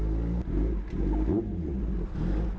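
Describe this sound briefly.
Kawasaki ZX-10R inline-four sportbike engine with a loud exhaust, pulling away at low speed, its note rising and falling with the throttle.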